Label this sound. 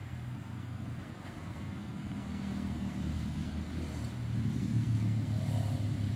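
motor vehicle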